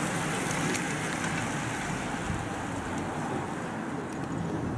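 Steady road and engine noise of a car driving along with the race, heard from on board, with wind hiss over it.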